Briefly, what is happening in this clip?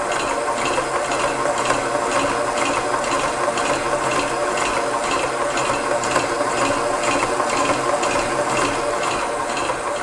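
Innofood KT7600 stand mixer running steadily at speed 6, its motor humming while the silicone-edged beater goes round the bowl with a fast, regular rhythm, creaming butter and sugar.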